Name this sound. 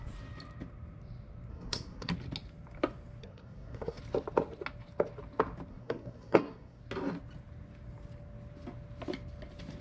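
ratchet wrench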